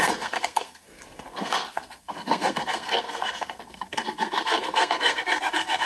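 Fingers rubbing and pressing along the glued seam of a rolled sheet of patterned paper, a continuous dry scratchy rubbing of paper. Two short taps come in the first two seconds, and the rubbing starts about two and a half seconds in.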